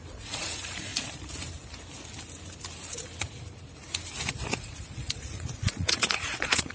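Plastic cat-food bag crinkling as it is handled and tipped, with dry kibble rattling. It makes a dense run of sharp clicks and crackles that grows busier and louder in the second half.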